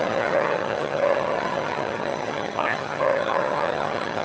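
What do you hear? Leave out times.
A dog barking and yipping in short, irregular bursts, over a background murmur of voices.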